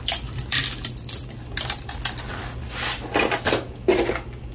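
Beaded costume-jewelry necklaces clicking and rattling against each other and the table as they are handled and laid down: a string of irregular clicks, several in quick succession about three and a half seconds in.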